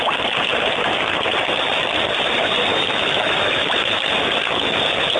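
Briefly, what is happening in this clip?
Steady waterhole night ambience with faint trickling and small splashes of water as elephants drink, with many faint drips and clicks over a constant hiss.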